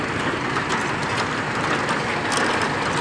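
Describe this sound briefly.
Automatic brick-making line running: a steady mechanical din from the cutting and conveying machinery.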